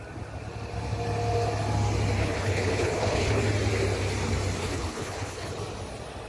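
Trilex Siemens Desiro Classic diesel railcar passing at speed: a low engine hum and wheel-on-rail noise swell to a peak about one and a half to three and a half seconds in, then fade as the train goes away.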